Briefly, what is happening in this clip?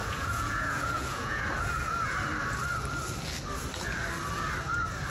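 Birds calling over and over, short calls one after another, over the low rustle of a burning matchstick chain.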